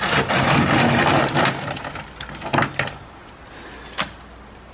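Gloved hands crunching and pressing chunks of dry ice onto a car's floor pan, then a few single sharp cracks in the second half: the frozen sound-deadening mat cracking and popping loose from the metal.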